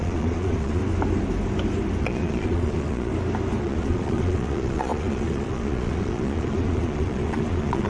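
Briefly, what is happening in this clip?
Steady hum and rush of a kitchen exhaust fan running, with a few faint light clicks of stirring in the pan.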